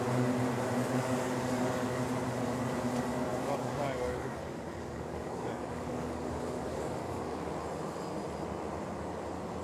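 A pack of Rotax Micromax 125cc two-stroke kart engines running at race pace: a steady, many-toned drone that weakens about halfway through as the karts pull away.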